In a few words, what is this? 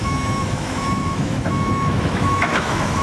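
construction machinery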